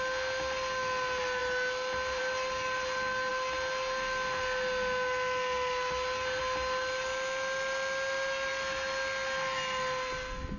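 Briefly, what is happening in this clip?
A Dremel rotary tool running at high speed with a steady whine while it cuts a hole in the motorcycle's plastic fairing trim.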